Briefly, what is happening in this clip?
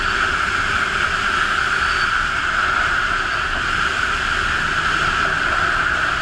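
Honda CB1000R motorcycle's inline-four engine running at road speed under heavy wind rush over the bike-mounted camera.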